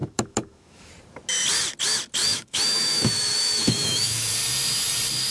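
Makita cordless drill-driver driving a bolt through a boat-ladder mounting plate. It gives three short bursts, then a steady run of about three seconds with a high whine, and cuts off suddenly. A quick run of light clicks comes before the drill starts.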